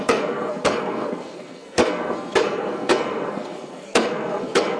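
Sharp percussive beats in sets of three, about half a second apart with a short pause after each set, keeping time for a group marching drill, over a steady background hubbub.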